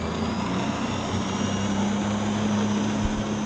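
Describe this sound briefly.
Jet ski engine running steadily at speed.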